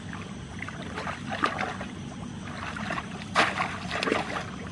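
Shallow muddy water splashing and sloshing as hands grope through it for fish and legs wade, in irregular bursts with the loudest splash about three and a half seconds in.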